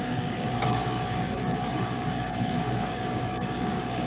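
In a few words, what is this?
room tone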